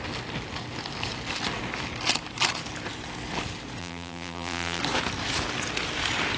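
Rustling and scraping of digging by hand in damp garden soil among leafy plants, with two sharp knocks about two seconds in and heavier rustling toward the end. A steady low hum runs underneath.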